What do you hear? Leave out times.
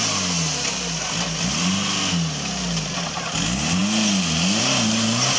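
Off-road vehicle's engine revving up and down over and over as it works through the course.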